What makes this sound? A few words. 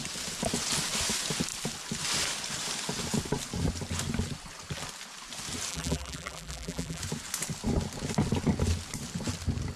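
machete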